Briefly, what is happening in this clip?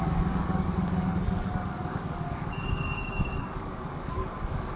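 Road traffic noise.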